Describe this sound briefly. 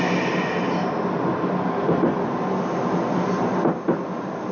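Running noise of a JR West 201 series electric train heard from inside the car: a steady hum and rumble.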